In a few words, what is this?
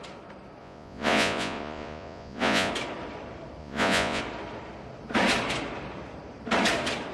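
thud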